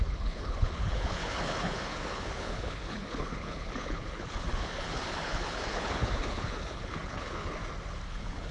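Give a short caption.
Sea waves breaking on the beach.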